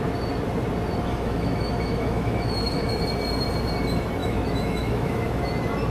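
TRA EMU500 electric multiple unit pulling into the station, its running noise a steady rumble. Thin, high wheel squeals come and go over it.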